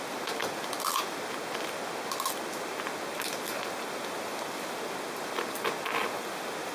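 Leopard tortoise biting and chewing a spineless prickly pear cactus pad: a series of crisp crunching snaps, coming in small clusters of two or three bites.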